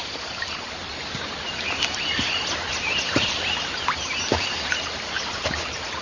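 Outdoor forest ambience: faint bird calls over a steady hiss, with a few scattered sharp clicks.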